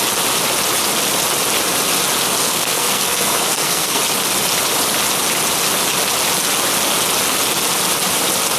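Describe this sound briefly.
Cauliflower kababs shallow-frying in hot oil in a pan: a steady sizzle with fine crackling.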